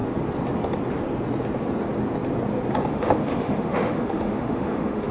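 A few faint, scattered clicks of a computer mouse and keyboard over steady room hiss.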